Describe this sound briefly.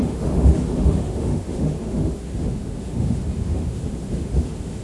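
Heavy rain falling steadily under rolling thunder.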